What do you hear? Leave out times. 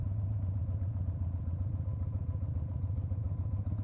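Cruiser motorcycle engine running at low speed, with a steady low rumble and a few brief rises in the engine note as the throttle is opened.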